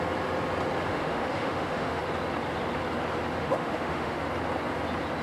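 Steady rushing outdoor noise of wind and water on a flatwater kayak racecourse while crews paddle. A short click with a brief rising chirp comes about three and a half seconds in.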